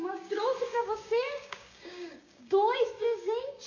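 A high-pitched voice speaking in two short phrases with no words the recogniser caught, the second starting a little under halfway through.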